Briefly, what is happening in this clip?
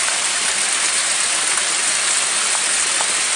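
A small hillside stream trickling and splashing over rocks: a steady, even rush of running water.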